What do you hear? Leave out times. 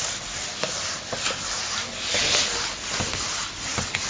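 Whiteboard being wiped with a hand-held duster.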